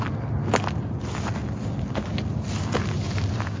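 Footsteps on dry, rough ground among dry grass and brush: irregular crunches with rustling of the dry vegetation.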